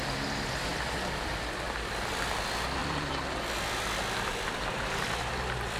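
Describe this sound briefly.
Vintage flat-fender Willys Jeep's four-cylinder engine running at low speed as the open jeep rolls slowly over gravel, a steady low rumble whose pitch swells and eases a little, with road and wind noise.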